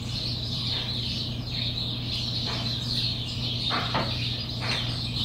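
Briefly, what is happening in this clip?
Sparrows at a seed feeder chirping: many short, scattered chirps over a steady high chatter, with a steady low hum underneath.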